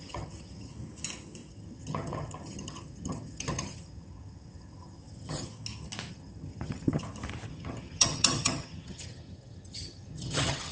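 Intermittent clinks and knocks of a stainless steel saucepan and utensils being handled on a gas hob. Near the end comes the crinkling of a plastic instant-noodle packet.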